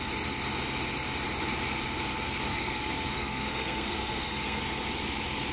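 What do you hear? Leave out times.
Engine-driven pump running steadily and loudly without a break, with the hiss of high-pressure water jets washing sand from a barge hold so it can be pumped out as slurry.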